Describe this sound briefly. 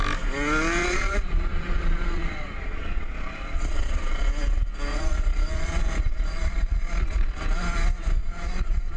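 Kawasaki KX65 two-stroke single-cylinder dirt bike engine being ridden, revving up and down repeatedly with its pitch climbing and dropping through the gears. Wind buffeting and knocks on the bike-mounted microphone sound throughout.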